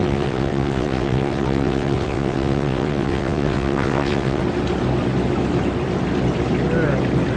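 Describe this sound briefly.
Water pouring and running steadily during a dog's bath.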